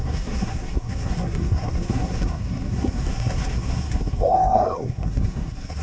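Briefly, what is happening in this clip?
Mountain bike descending a leaf-covered dirt trail, heard from an on-bike camera: continuous tyre rumble and rattling of the bike, with wind on the microphone.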